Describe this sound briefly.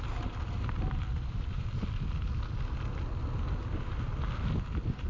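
Wind buffeting the microphone of a camera on a moving mountain bike, over a steady low rumble from the tyres on the trail, with scattered clicks and knocks from the bike.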